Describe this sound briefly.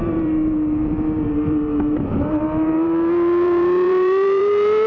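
2007 Yamaha R6's inline-four engine heard from onboard with wind rush.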